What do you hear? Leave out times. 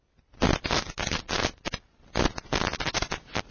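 Loud crackling noise in irregular bursts with short gaps.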